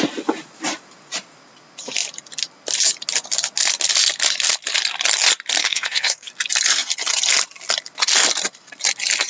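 Foil wrapper of a trading-card pack torn open and crinkled by hand: a dense run of sharp crackles and rips, starting about one and a half seconds in and stopping about a second before the end.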